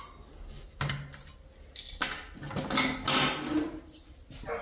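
A Great Pyrenees dog barking a few times, with a sharp metal clink about three seconds in.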